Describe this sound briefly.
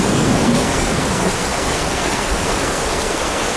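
Heavy rain falling steadily, with rolls of thunder.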